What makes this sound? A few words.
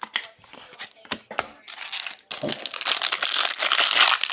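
card pack wrapper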